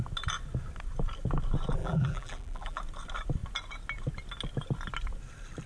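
Underwater sound: a run of small knocks and clicks as a gloved hand picks up an aluminium can and a glass bottle among river rocks, over a low steady rumble of water.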